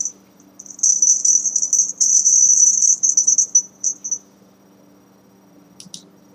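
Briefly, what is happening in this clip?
A feather wand cat toy being shaken and dangled.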